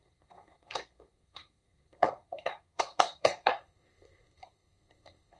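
Sharp clicks and taps of a small hand driver with a T20 bit working the front bumper screws of a Onewheel Pint loose, with a quick run of about six louder clicks in the middle.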